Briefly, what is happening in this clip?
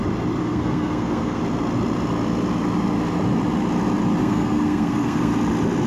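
A JCB single-drum road roller's diesel engine running, with its back-up alarm beeping rapidly.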